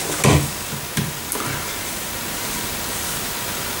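One sharp click about half a second in and two faint ticks a little later, then quiet room tone.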